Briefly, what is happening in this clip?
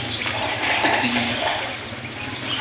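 Chickens faintly clucking and peeping.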